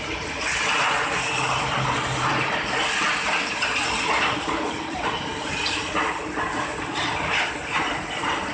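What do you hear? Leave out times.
Hot steel rolling mill running.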